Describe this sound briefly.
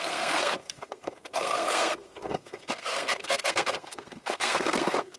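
Cordless drill-driver driving wood screws through the armrest into the chair's front leg, running in several short bursts with clicks and knocks between them.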